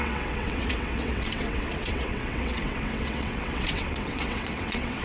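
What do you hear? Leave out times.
Trackside ambience.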